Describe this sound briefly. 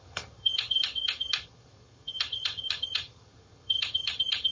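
GE Simon XT alarm control panel sounding its exit-delay countdown beeps after being armed. The beeps are short and high, in quick groups of four.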